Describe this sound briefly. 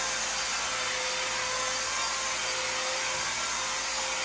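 Electric sander running steadily, sanding a faux-marble wall finish with 3000-grit sandpaper: the final fine-grit stage that brings the surface to a mirror gloss.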